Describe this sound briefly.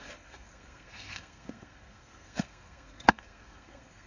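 A cleaver slicing through a cucumber and knocking on a wooden cutting board.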